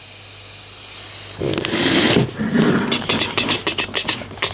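Spirit box, a "shack hack" modified radio, switched on. It gives a steady radio static hiss, then about one and a half seconds in it starts sweeping through stations, a louder choppy run of chopped static and broken radio fragments.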